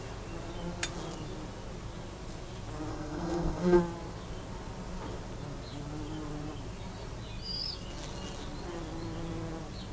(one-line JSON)
{"title": "alto, bumble bees in a lavender bush", "date": "2009-07-25 00:06:00", "description": "early in the morning, humble bees in a lavender bush\nsoundmap international: social ambiences/ listen to the people in & outdoor topographic field recordings", "latitude": "44.11", "longitude": "8.00", "altitude": "650", "timezone": "Europe/Berlin"}